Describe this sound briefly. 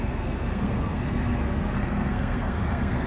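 Diesel engine of a 2001 Kobelco SK250LC long-reach excavator running steadily while the hydraulics reach the boom and arm out, with a faint hum that shifts in pitch as they move.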